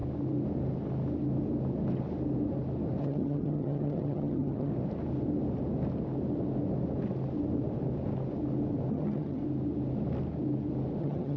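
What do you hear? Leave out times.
Powerboat running at speed on open water: a steady low engine drone with the rush of wind and water, no let-up in pace.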